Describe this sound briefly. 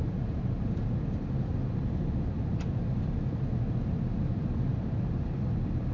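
Steady, low cabin drone of an Airbus A350-900 in flight: its Rolls-Royce Trent XWB engines and the airflow, heard from a window seat behind the wing.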